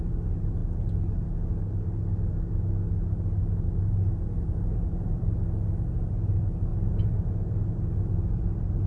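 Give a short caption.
Low, steady rumble of vehicle engines idling with a steady hum.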